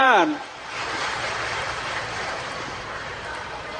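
A man's long, drawn-out call, held and then falling in pitch, cut off about half a second in; then a studio audience breaks into steady applause and cheering.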